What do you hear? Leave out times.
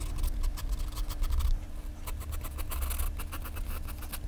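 Graphite pencil scratching on drawing paper in rapid short strokes, with brief pauses, and a faint steady hum underneath.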